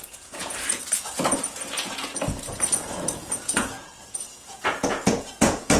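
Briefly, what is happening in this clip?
Hammer tapping on a plastic kids' ride-on car's wheel and axle.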